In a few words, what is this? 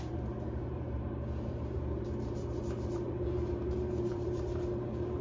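cloth rubbing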